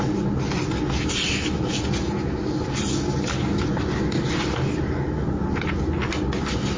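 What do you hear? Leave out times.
Pages of an A6 Hobonichi notebook of thin Tomoe River paper being handled and flipped: scattered short rustles and light taps over a steady low hum.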